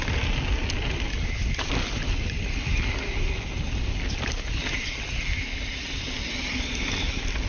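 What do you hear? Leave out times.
Wind rushing over the microphone and knobby tyres rolling over a dirt trail as a mountain bike descends at speed, with a few sharp knocks and rattles from the bike going over bumps.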